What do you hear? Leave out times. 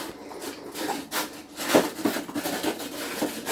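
Dog eating from a bowl.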